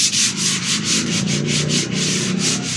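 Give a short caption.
Edge of a wooden board being sanded by hand.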